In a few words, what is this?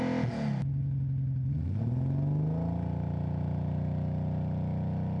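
car engine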